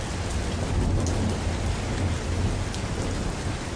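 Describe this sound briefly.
Steady rain falling.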